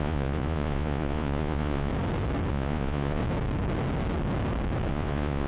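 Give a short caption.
Kawasaki KX250F dirt bike's four-stroke single-cylinder engine running hard while being ridden around a motocross track, heard from on the bike. It is loud, and its pitch rises and falls as the throttle opens and closes.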